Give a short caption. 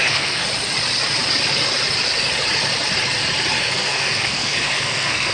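Stone bridge saw's large circular blade cutting through a stone block: a loud, steady grinding hiss over the hum of the machine.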